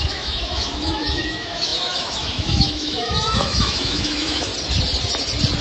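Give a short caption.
Birds chirping and pigeons cooing in the quiet open air.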